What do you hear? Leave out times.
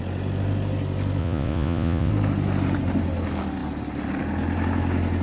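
Toyota Hilux pickup's engine running as the truck drives up through mud, its sound growing steadily louder as it draws near.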